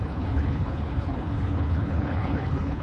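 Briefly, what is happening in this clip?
Meitetsu 3150 series electric multiple unit running at speed, heard from inside the car: a steady rumble of wheels on rail with a constant motor hum.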